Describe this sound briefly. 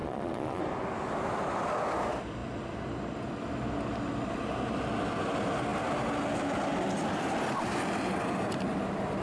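Loaded heavy diesel trucks passing on a highway: engines running under a steady wash of tyre and road noise.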